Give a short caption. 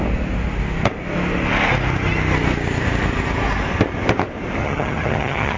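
Aerial fireworks shells bursting: several sharp bangs.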